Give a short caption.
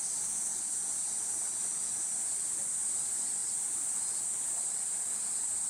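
Chorus of cicadas: a steady high-pitched buzz that shifts slightly in pitch now and then.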